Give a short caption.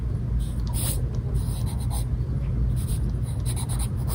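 A wooden pencil sketching on drawing paper.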